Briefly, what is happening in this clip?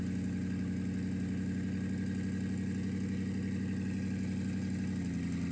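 Koenigsegg Regera's twin-turbo V8 idling steadily.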